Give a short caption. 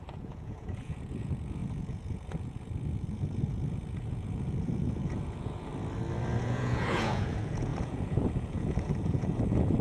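KTM Revelator road bike rolling on a loose gravel road: tyres crunching and the bike rattling over the stones, with wind buffeting the microphone, growing steadily louder as speed builds.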